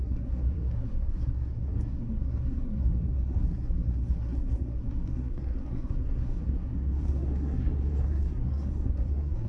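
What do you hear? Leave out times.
Motorhome driving through city streets: a steady low engine and road rumble.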